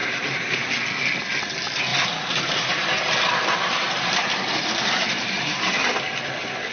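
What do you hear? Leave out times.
Battery-powered TrackMaster toy trains running on plastic track: a steady mechanical rattle from their small motors and wheels, with scattered sharp clicks.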